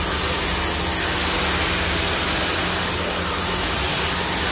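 Hand-held hair dryer blowing, a steady even rush of air over a low motor hum.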